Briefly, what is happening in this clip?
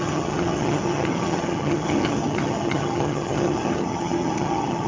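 Electric meat grinder running steadily, its motor humming and the steel auger turning, with scattered clicks as chocolate bars with nuts are fed in and ground.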